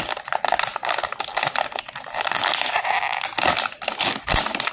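A plastic candy wrapper crinkling and crackling in irregular bursts as it is pulled and torn open by hand.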